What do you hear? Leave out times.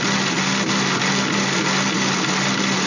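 3D printer at work: its cooling fans run with a steady hum and hiss while the stepper motors whir as the print head moves.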